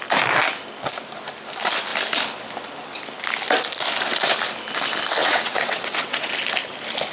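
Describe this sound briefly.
Clear plastic shrink-wrap being torn and peeled off a Blu-ray case, crinkling and crackling irregularly as it comes away and is bunched up in the hand.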